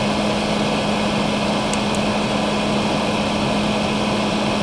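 Steady machine hum: a constant hiss with one low, even tone underneath, like a small fan running on a workbench.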